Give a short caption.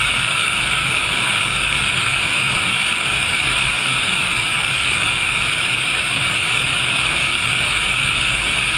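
HH-60 Pave Hawk helicopter in flight, heard through a camera mounted on the airframe: a steady high rushing noise from engines, rotor and airflow.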